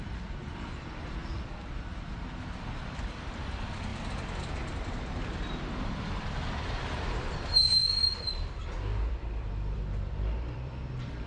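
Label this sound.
road traffic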